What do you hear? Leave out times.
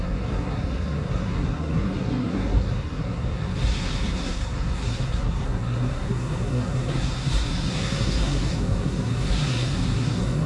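Volvo 235EL excavator's diesel engine and hydraulics running, heard from inside the cab, with the pump note shifting as the machine moves. A few short knocks and clatters come through now and then.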